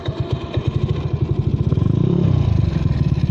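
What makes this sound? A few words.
scooter engine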